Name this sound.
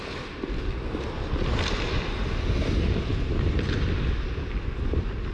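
wind noise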